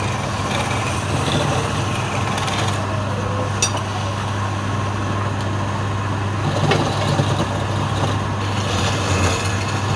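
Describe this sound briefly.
Wood lathe running with a steady motor hum while a flat hand-held tool cuts and scrapes the spinning wood, giving a continuous rasping.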